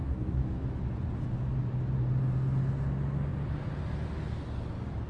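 Car engine running, heard from inside the cabin: a steady low drone.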